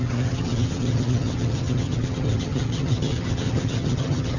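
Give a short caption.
Crayon scribbling on paper in quick back-and-forth strokes as leaves are coloured in, faint, over a steady low electrical hum.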